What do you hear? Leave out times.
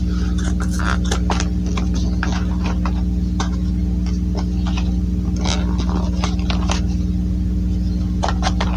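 A Pokémon card theme deck box being unwrapped and opened by hand.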